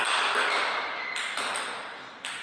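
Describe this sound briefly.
Table tennis rallies: the celluloid-type ball clicking off the rackets and the table in quick back-and-forth succession. Five rallies come one after another, each a run of rapid clicks separated by brief pauses.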